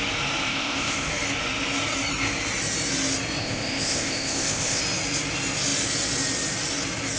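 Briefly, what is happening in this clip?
Sliding compound miter saw running and cutting down through a thick wooden slab.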